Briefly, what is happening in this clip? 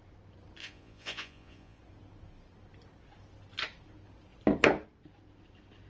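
Kitchen scissors snipping through crab shell: a few sharp snips and cracks spread out.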